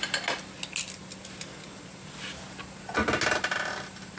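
A few light clicks and taps on a computer keyboard, then a louder patch of clattering and rustling about three seconds in.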